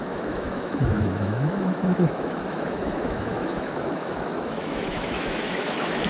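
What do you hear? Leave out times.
Shallow mountain stream running over cobbles and small rapids: a steady rush of water.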